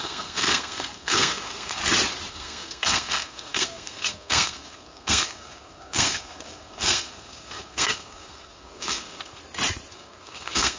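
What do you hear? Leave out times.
Machete-type blade chopping through brush and plant stems.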